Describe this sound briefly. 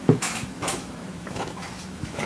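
Felt-tip marker drawing on paper in a string of short, quick strokes, about a dozen at uneven intervals.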